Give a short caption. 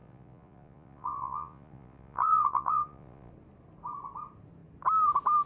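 Local zebra dove (perkutut) with a small voice cooing.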